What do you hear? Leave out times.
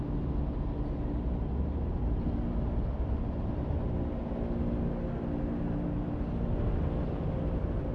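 A car driving through city traffic.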